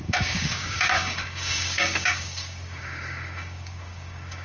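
Wood fire burning in a steel smoker's firebox during its first burn-out: a handful of sharp, irregular pops and clicks over a steady low hum, the loudest about two seconds in, with a brief hiss a little after three seconds.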